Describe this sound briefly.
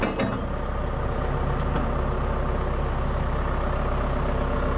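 John Deere 490E excavator's four-cylinder turbo diesel engine running steadily while the machine is operated, with a few sharp knocks.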